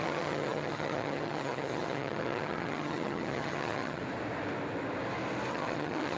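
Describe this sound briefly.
Dirt late model race cars' V8 engines running at racing speed, a loud, steady, unbroken blend of several engines at once.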